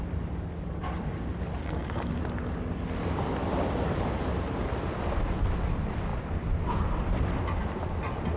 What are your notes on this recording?
Small port, Traffic Sound, Sound tide, Zoom H2n MS +XY